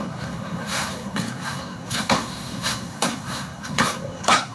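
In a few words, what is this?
cooking pot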